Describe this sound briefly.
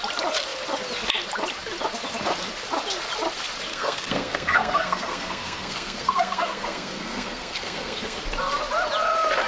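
Domestic fowl calling several times, short arching calls, over the wet squelching, drips and light knocks of lemons being squeezed by hand over a metal basin.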